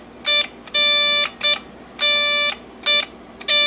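Code practice oscillator's single-pitched, buzzy beep, keyed by hand on a straight Morse key into slow dashes and dots: dah-dit-dah-dit, then again, as in Morse practice.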